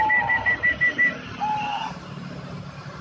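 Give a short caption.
Caged zebra dove (perkutut) cooing in short low notes.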